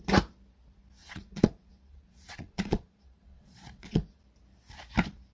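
Pokémon trading cards being flicked through one by one in the hand, a short papery snap about once a second as each card is slid off the stack.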